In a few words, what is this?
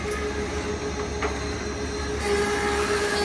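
woodworking machine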